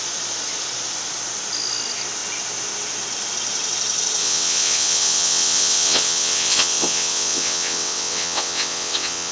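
Steady high-pitched chorus of late-summer insects, swelling a little toward the middle. Two sharp clicks about six and seven seconds in, and a few fainter ticks near the end.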